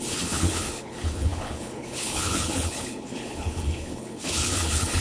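Soft rubbing strokes, three of them each about a second long and roughly two seconds apart, with fainter rubbing between.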